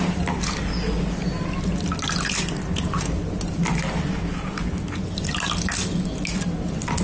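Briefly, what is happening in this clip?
A hand swishing soaked poha (flattened rice) in water in a plastic bowl and lifting handfuls out: faint scattered splashes and drips, in clusters.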